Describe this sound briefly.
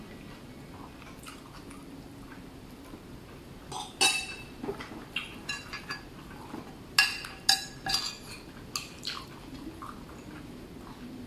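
Metal spoon and fork clinking and scraping against dishes while eating, in scattered short clinks that come in bunches.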